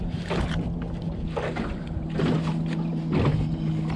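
A hooked mangrove snapper thrashing at the water's surface beside an aluminium jon boat: several short splashes and knocks, about one a second, over a steady low hum.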